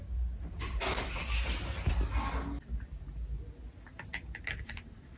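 A rustle of handling lasting about two seconds, with a sharp click about half a second in, then a run of light plastic clicks and taps as Barbie dolls are handled.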